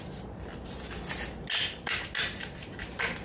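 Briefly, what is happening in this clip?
Thin plastic candy-kit molds being flexed and tapped to release the set no-bake donuts.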